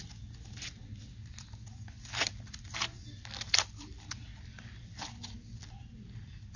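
Homemade white glue-and-borax slime being stretched and squeezed by hand, giving off scattered, irregular clicks and small pops over a low steady hum.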